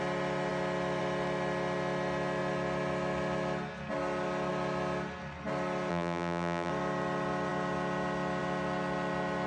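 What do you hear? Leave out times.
Kahlenberg T-3 three-chime air horn blowing as an arena goal horn, signalling a home-team goal.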